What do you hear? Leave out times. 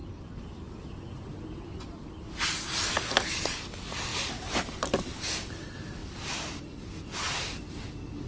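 Low steady background rumble.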